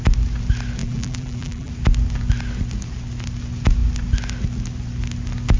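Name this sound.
hum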